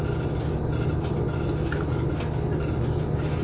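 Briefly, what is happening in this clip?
Butter melting in hot canola oil in a preheated cast-iron skillet, giving a faint crackling sizzle with scattered small ticks, over a steady low hum.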